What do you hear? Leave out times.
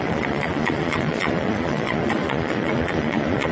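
Shallow stream running over rocks, a steady rushing noise.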